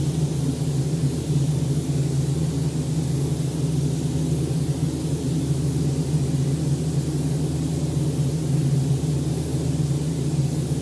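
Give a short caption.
Paint booth ventilation running: a loud, steady rush of air with a low hum under it.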